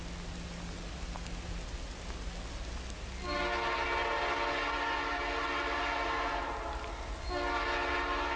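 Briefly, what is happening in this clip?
Diesel locomotive air horn sounding a chord in four blasts, long, long, short, long: the standard signal for a grade crossing ahead.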